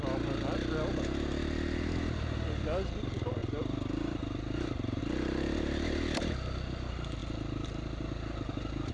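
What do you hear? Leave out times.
Husqvarna dirt bike engine heard close up from the rider's camera, revving up and down on the trail.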